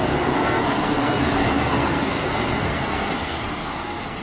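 Three-car KiHa 85 series diesel railcar set passing through a station without stopping: the engine and wheels on the rails make a steady loud rumble that slowly fades as the last car pulls away. A brief high hiss comes about a second in.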